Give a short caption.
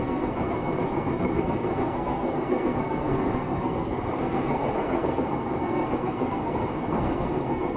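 Running sound inside a JR East E129 series electric train with Toyo IGBT-VVVF traction, rolling along at a steady pace. Wheels on rail and motor noise go on without a break, with a faint steady high whine above them.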